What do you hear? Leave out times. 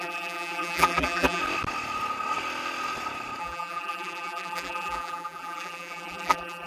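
Dirt bike engine running on a rocky trail, its pitch rising and falling with the throttle, with occasional sharp knocks and clatter from stones and the bike's chassis.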